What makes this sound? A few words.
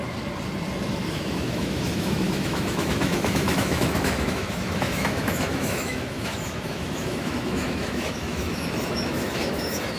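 freight train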